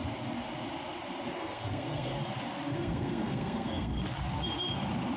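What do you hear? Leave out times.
Ride noise from a motorcycle in traffic on a wet road: wind buffeting the microphone over the steady rumble of engines and tyres.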